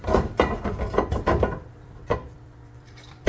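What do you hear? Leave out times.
Steel subframe connector knocking and clunking against a 1968 Mustang's chassis rail as it is worked by hand up into place: a run of sharp knocks in uneven clusters.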